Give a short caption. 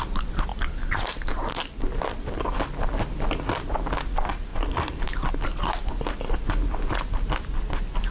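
Close-miked biting and chewing of frozen, chocolate-coated ice pieces: many sharp crunches and cracks.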